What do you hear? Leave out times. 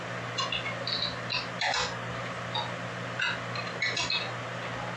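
Trading cards being thumbed through in the hand: faint, irregular light clicks and ticks of card edges flicking, over a steady low electrical hum.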